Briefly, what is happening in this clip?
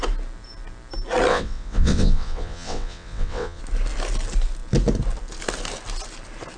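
Plastic shrink wrap being torn and crinkled off a cardboard trading-card booster box, with scattered clicks and taps from handling the box.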